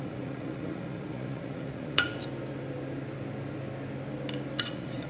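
A metal spoon clinks sharply twice, about one and a half seconds in and again near the end, while sauce is spooned from a stainless steel saucepan onto a plate, over a steady low hum.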